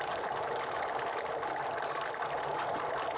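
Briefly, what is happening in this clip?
Running water: a steady, even rush with no pauses.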